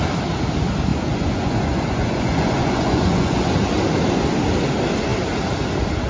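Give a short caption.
Sea surf breaking over rocks and washing up a sandy beach.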